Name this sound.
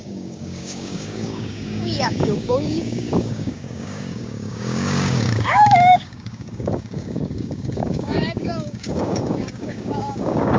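ATV engine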